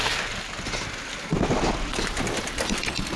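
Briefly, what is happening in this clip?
Mountain bike rolling over a rocky trail: tyres crunching on stones, with scattered knocks and clatter from the bike.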